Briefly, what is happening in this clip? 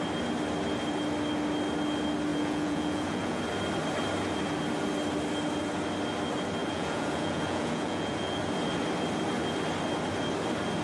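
3200 mm copy paper machine running in production: a loud, steady mechanical din of rolls, drives and motors, with a constant high whine and a lower hum that fades in and out.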